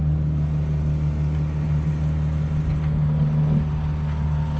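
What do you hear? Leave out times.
A sailboat's motor running steadily with an even hum.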